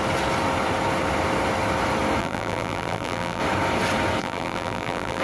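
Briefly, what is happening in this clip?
Pond paddlewheel aerator running: a steady mechanical hum with a couple of constant tones over the even rush of churned water.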